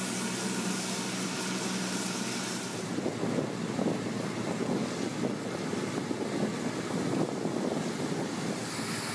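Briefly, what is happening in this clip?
Wind buffeting the microphone and water rushing past a small sailboat under way. The character changes abruptly a few times.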